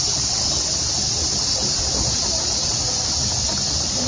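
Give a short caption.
Chorus of cicadas: a steady, unbroken high-pitched drone.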